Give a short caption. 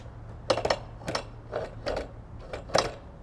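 Skateboard wheels and deck knocking and scraping on a wooden beam.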